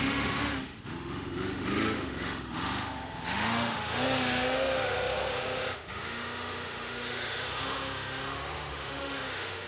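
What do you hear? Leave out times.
Off-road race buggy engine revved hard.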